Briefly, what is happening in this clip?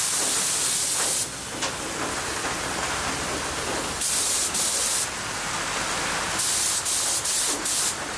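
Air spray gun hissing as it lays a final coat of 2K clear lacquer.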